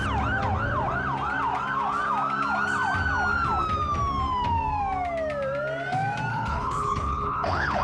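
Emergency vehicle sirens, with an ambulance in the street. A fast yelping siren gives about three sweeps a second, then gives way to slow wails that rise and fall and overlap. The fast yelp starts again about seven and a half seconds in.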